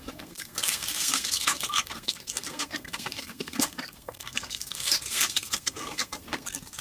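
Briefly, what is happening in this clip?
Close-miked eating sounds: crunchy bites and steady chewing of crispy, crumb-coated fried sticks and corn dogs, a dense run of irregular crackles and crunches with no speech.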